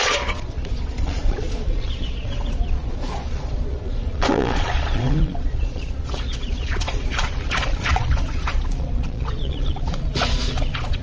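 A wire snail rake being handled: a loud rattle at the start as it is worked over a metal bucket, then the rake thrown out on its rope into a pond, with a splash about four and a half seconds in and another about ten and a half seconds in, and short knocks as the rope is pulled. A chicken clucks briefly.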